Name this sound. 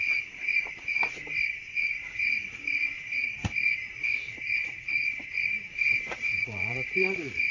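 cricket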